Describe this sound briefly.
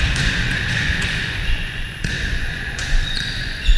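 Volleyball being played in a gym: irregular sharp slaps of hands on the ball and the ball hitting the floor, ringing in the hall.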